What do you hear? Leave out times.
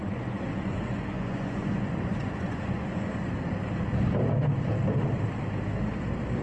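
Komatsu WA320 wheel loader's diesel engine running.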